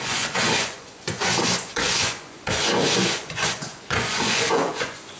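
A stiff root-fibre scrubbing brush scrubs in quick, irregular strokes over the grout joints of a gypsum imitation-stone wall. It brushes off excess grout and cleans out the joints. The strokes stop about four and a half seconds in.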